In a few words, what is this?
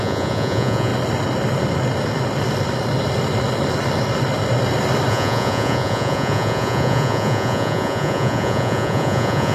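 brazing torch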